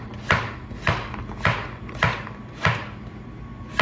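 Chef's knife chopping zucchini on a plastic cutting board: about seven sharp knocks at roughly two a second, with a pause of about a second near the end.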